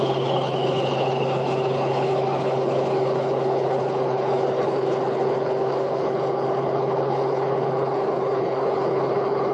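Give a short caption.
A steady engine drone made of several constant tones.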